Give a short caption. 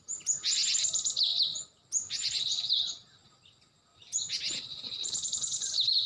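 Cinereous tits (gelatik batu) calling.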